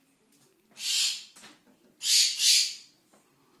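A pet bird screeching: one harsh call about a second in, then two calls back to back a little past halfway.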